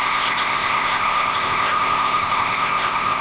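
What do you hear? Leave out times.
Metal lathe running steadily with its spindle turning a small brass workpiece, giving a steady whine of motor and gearing.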